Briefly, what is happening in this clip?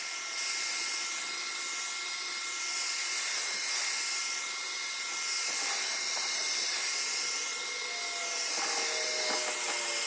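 Handheld electric heat gun running steadily: a fan whine with a hiss of hot air, playing along the edge of a headlight to soften the silicone sealant that holds the lens on. A few light knocks.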